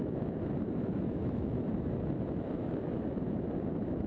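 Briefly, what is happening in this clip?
Wind buffeting a camera microphone during a paraglider flight: a loud, steady low rumble that does not let up.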